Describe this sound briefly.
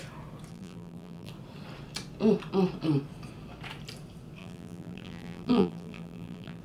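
Close-up eating sounds: chewing, wet mouth clicks and lip smacks from a mouthful of curry turkey wing and rice.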